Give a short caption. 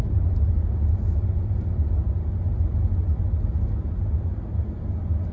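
Steady low rumble of a car heard from inside the cabin while it drives on a snow-covered road: engine and tyre noise.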